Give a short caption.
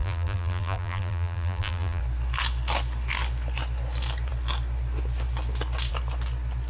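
Chicharon (deep-fried pork rinds) being bitten and chewed close to the microphone.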